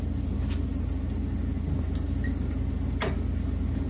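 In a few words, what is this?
hand tools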